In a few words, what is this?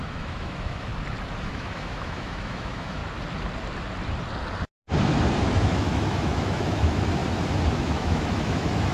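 waterfall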